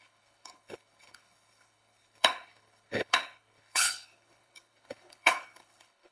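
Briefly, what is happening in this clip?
Kitchen clatter: about a dozen separate sharp knocks of utensils against a wooden work surface while dough is rolled out.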